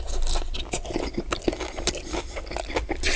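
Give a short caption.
Close-miked crunching and chewing of a hard-shell taco topped with crispy fried chicken skin.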